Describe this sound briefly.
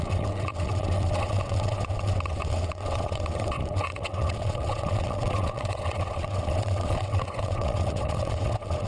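Mountain bike riding fast down a dirt trail: loud, steady wind rush on the bike-mounted camera's microphone, with tyres rolling over the dirt and the bike rattling over rough ground in dense small knocks.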